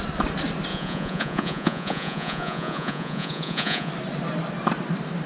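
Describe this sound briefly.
Tennis rally on a clay court.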